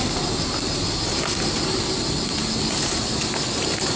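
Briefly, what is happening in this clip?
A steady high insect drone runs on, with crackling rustles of leaves and snapping stems as wild greens are picked by hand from the undergrowth.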